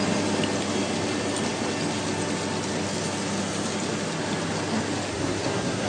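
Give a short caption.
Extec C10 mobile jaw crusher running steadily while crushing concrete and brick rubble: a diesel engine hum under the rattle of broken rubble pouring off the discharge conveyor onto the stockpile.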